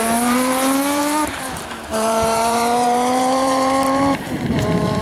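Rally car engine at full throttle. The revs climb, break off about one and a half seconds in and come back at a lower pitch, like an upshift, then hold a steady high note. The engine lets off about four seconds in, followed by a rougher, noisier stretch near the end.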